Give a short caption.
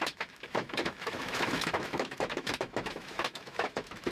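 Hail and rain pelting down on a car, a dense, irregular clatter of sharp hailstone impacts over a steady hiss, with some hits much louder than the rest.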